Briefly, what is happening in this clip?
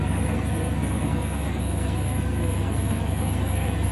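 Steady low drone of a boat motor on the river.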